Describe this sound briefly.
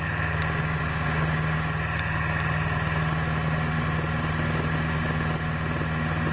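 Piper PA-18 Super Cub's piston engine and propeller running at a steady power in flight, a loud unchanging drone heard from inside the cockpit.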